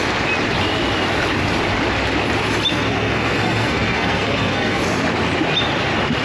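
Steady outdoor rush of wind and moving creek water, with a few faint, short high chirps scattered through it.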